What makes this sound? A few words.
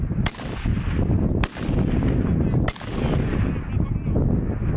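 rifle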